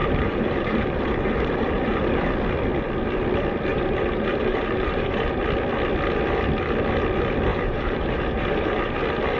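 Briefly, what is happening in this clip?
Steady riding noise from a moving recumbent cycle.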